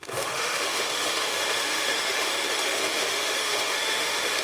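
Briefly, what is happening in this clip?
Solis Scala Zero electric burr coffee grinder grinding whole coffee beans at a mid-range setting of about 15, running on its timer.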